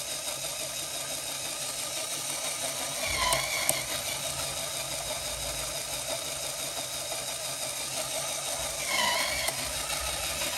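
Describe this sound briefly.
Small LEGO electric motor driving a LEGO Technic four-speed gearbox, a steady whir of plastic gears.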